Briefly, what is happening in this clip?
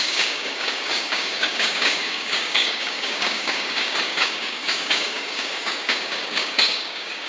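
Loaded container flat wagons of a long freight train rolling past, their wheels clacking over rail joints in a quick, uneven rhythm over a steady rumble of running noise.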